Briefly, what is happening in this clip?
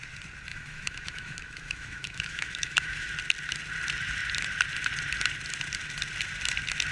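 Motorcycle riding on a wet road, heard from a body-mounted camera.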